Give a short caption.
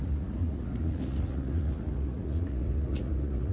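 Steady low rumble of a car driving along a road, heard from inside the cabin.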